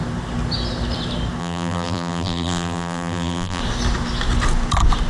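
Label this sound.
birds, squirrel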